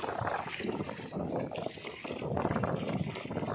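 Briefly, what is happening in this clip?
Wind-driven choppy water lapping and splashing against a rocky shore, a rough, uneven wash of noise.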